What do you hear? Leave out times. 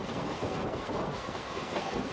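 Mumbai suburban electric trains (Bombardier EMUs) running side by side at speed: a steady rumble and clickety-clack of steel wheels on the rails, heard from an open coach doorway.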